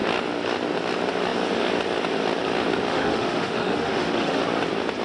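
Several speedway motorcycles' single-cylinder methanol engines running together at the start line, held at a steady rev while waiting for the start.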